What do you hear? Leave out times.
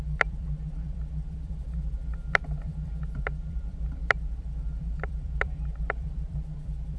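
Small outboard kicker motor on a fishing boat running steadily at trolling speed, a low rumble.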